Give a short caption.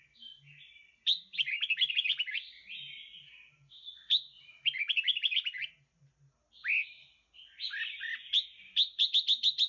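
Red-whiskered bulbul singing.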